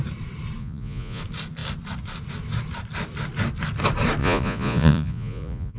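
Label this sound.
frying steak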